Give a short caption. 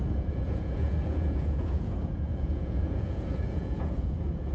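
Diesel-hauled freight train of empty coal wagons rolling past over a road level crossing.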